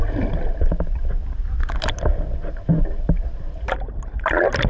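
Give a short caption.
Muffled underwater water noise heard from a camera held just below a boat's hull: a steady low rumble with scattered sharp knocks and sloshing.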